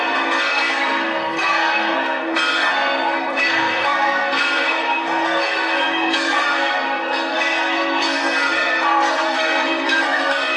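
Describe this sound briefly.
Church tower bells ringing a festive peal, several bells struck in quick, overlapping succession with a continuous ringing.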